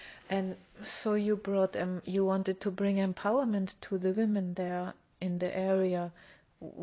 Hoetmar, Germany - Now, Ive come home...
Maryann followed her love, and then-husband to Germany. She left behind a well-loved life-style and culture and a functioning life. There were a number of years that she even regretted leaving – as she tells us in reflection. But, Maryann grew strong on the challenges, and moved on to strengthen others: “the things that worried me, are the things I can make someone else strong from”.... and where she is now, she says, she has come home...
the entire interview is archived here: